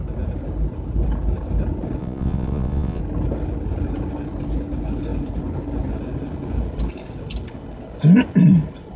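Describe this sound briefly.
Inside a car's cabin while driving slowly.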